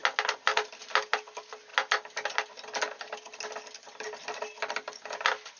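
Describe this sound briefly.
Rusty steel parts of an old Hi-Lift jack's mechanism clinking and knocking as they are worked loose and taken out by hand. Quick sharp clicks come first.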